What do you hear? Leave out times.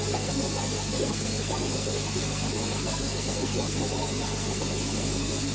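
Aquarium pump running with a steady low hum, with water bubbling and splashing at the surface.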